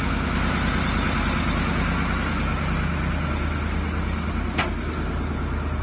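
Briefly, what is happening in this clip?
Ford C-series E-One fire truck's diesel engine running steadily.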